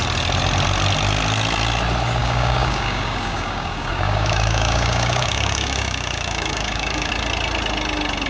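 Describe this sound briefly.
Massey Ferguson 240 tractor's diesel engine working under heavy load, pulling a loaded sand trolley stuck in mud.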